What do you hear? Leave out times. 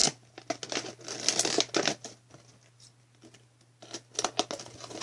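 Scissors cutting into stiff, sharp plastic packaging, with the plastic crinkling and crackling in irregular bursts of snips and clicks.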